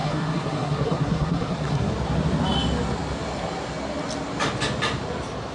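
Restaurant room noise: a steady low rumble with faint background voices, and a few sharp clinks about four and a half seconds in.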